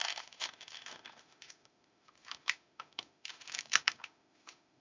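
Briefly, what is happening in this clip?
Plastic toy-capsule packaging being handled.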